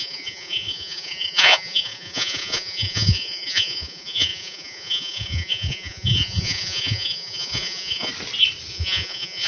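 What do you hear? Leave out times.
Chorus of night insects in tropical forest: a steady high whine over rapid repeated chirping.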